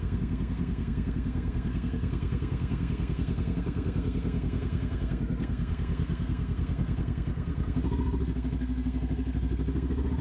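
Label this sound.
motorcycle engine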